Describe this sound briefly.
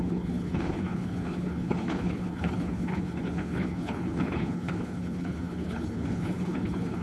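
Hidromek HMK 230LC H4 excavator's diesel engine running steadily as it digs, with scattered scrapes and clatter from the bucket working the soil.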